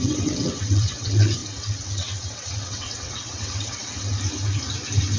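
Tomato and onion base simmering in a lidded pan on a gas stove: a steady bubbling sizzle.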